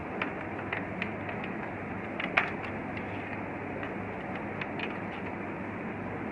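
Light clicks and taps of a small glass lens being handled and set into a projector's plastic optics housing, with one sharper click about two seconds in, over a steady background hiss.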